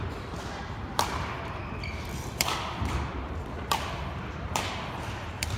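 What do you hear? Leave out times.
Badminton rackets striking a shuttlecock in a rally.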